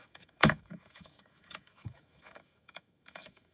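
Light clicks and taps of card stock and tools being handled on a MISTI stamp-positioning platform, with one sharp louder knock about three-quarters of half a second in.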